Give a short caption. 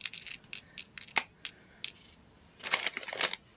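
A small plastic bag of sequins rustling in the hand while loose sequins are picked out and dropped into the foam wells of a card, giving light ticks in short flurries, several times over.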